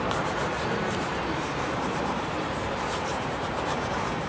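Pen scratching faintly on a small paper notepad in short strokes as a quick sketch is drawn, over a steady background hiss.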